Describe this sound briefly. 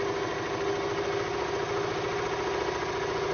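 Baby Lock Victory overlocker running at a steady speed, stitching a narrow, close-set overlock edge with its leftmost needle removed: an even hum with a fast stitching rhythm.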